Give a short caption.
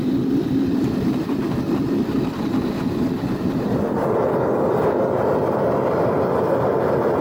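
A propane torch flame runs with a steady low rush while heating ingot molds.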